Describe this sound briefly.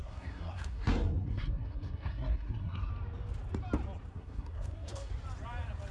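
Scattered voices of players and spectators across a youth baseball field, over a steady low wind rumble on the microphone.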